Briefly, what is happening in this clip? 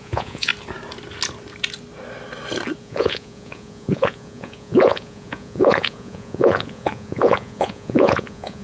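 Close-miked eating: biting and chewing on sauce-soaked fried food, with small clicks of wooden chopsticks.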